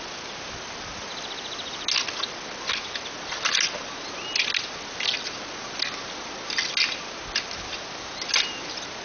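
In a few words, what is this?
hoe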